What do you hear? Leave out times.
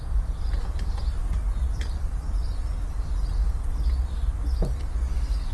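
Scattered clicks and knocks of a screwdriver and parts being handled on a motorcycle twin-carburettor bank.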